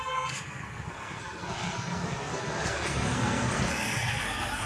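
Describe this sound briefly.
Street traffic.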